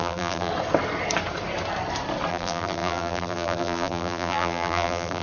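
Rice and black beans in broth boiling in a frying pan, a steady bubbling with many small pops as a spatula stirs through it, and one sharper click about half a second in.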